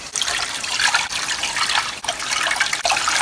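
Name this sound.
pouring water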